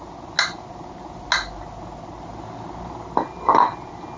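Metal clinks and knocks of an EFI throttle body being handled and set down on a tiled floor: two sharp clinks about a second apart, then a short cluster of knocks near the end, the loudest of them.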